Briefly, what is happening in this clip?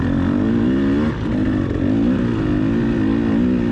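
Two-stroke enduro dirt bike engine being ridden hard, its revs climbing and dropping again and again as the throttle is worked and gears change.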